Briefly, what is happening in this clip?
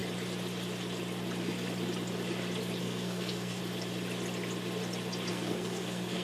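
Saltwater aquarium's circulating water pouring and trickling steadily, over the steady hum of its pumps.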